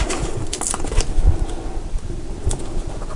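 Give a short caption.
Paper-craft handling: Dimensionals foam adhesive dots being peeled from their backing sheet and stuck onto a cardstock sentiment. It is an irregular rustling and crinkling of paper, with scattered small clicks and taps.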